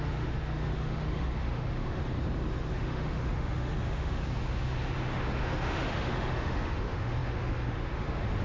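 Motorbike engine running steadily at cruising speed, with wind rushing over the microphone. There is a brief swell of hiss about five and a half seconds in.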